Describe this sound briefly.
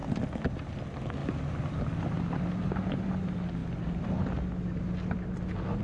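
SUV engine pulling slowly up a rocky dirt trail, a steady drone that grows louder as the vehicle passes close by, with tyres crunching and popping over loose rock and gravel.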